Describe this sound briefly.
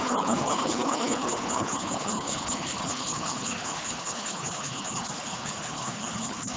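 Insects chirring in a steady, rapidly pulsing high-pitched trill over outdoor ambience.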